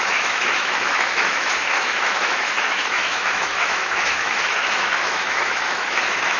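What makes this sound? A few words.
applause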